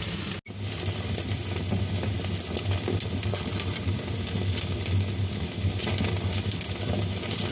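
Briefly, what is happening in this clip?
Wood campfire crackling with chicken sizzling on skewers over it, with many sharp pops.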